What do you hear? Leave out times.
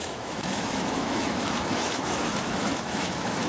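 Strong wind rushing on the microphone, mixed with the jet engines of a twin-engine airliner on a crosswind approach and landing in a storm. A loud, steady rushing that swells and eases in gusts.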